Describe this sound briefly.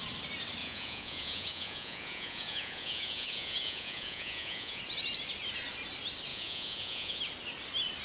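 Many small birds chirping and trilling at once in a dense, continuous chorus, with rapid repeated notes.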